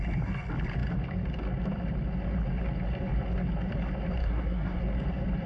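Small off-road vehicle's engine running steadily under way on a frozen trail, a continuous low hum with driving noise over it.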